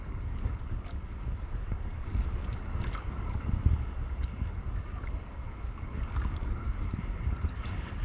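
Small sea waves lapping and sloshing around a camera held at the water's surface: a continuous low rumble of water and wind buffeting, with scattered small splashes and drips.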